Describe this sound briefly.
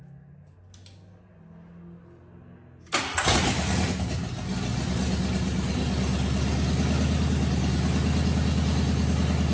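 Lincoln Mark VII's 5.0-litre small-block Ford V8 starting for the first time after years of sitting, on fresh fuel through a newly installed fuel pump.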